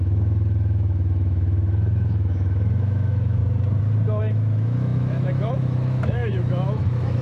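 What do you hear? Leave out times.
Side-by-side UTV engine running steadily under way, heard from the cab.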